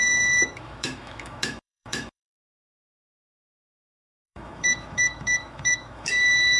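Enforcer SK-1131-SPQ keypad beeping while the hold-open function is tested: a steady beep of about a second, then a few sharp clicks, then after a dead-silent gap four quick key-press beeps and another beep of about a second.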